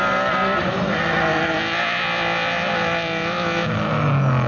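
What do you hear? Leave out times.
BMW E30 rally car's engine revving hard, its pitch rising and falling over and over as the driver works up and down through the gears and lifts for corners.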